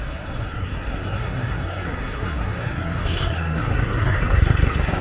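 Street traffic: a motor vehicle passes close by, its low engine rumble growing louder to a peak about four and a half seconds in, then easing off.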